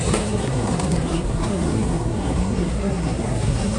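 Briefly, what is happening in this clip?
Motorcycle engine running steadily on the move, mixed with wind and road noise.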